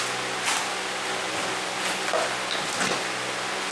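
Steady workshop hum, like a fan or extractor, with a few scattered sharp knocks and clatters of handling and footsteps on a concrete floor. The loudest knock comes near the end.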